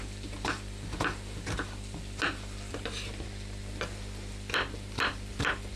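Kitchen knife cutting a yellow bell pepper on a wooden chopping board: a few separate cuts, then four quicker chops about half a second apart near the end.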